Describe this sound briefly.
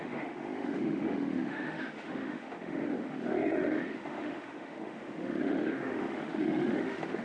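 Blue wildebeest grunting.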